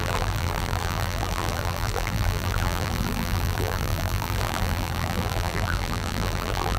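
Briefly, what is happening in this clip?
Water running and trickling steadily, like a creek, with many small splashes and a steady low rumble underneath.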